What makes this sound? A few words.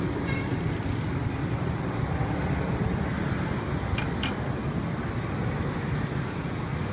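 traffic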